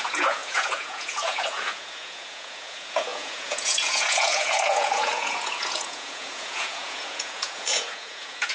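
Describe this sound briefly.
A small metal kettle with a hinged lid clinks and rattles as it is set on a wood-stove's iron grate.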